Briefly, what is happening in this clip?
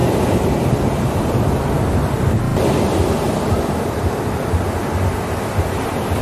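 Ocean surf breaking and washing up the shore.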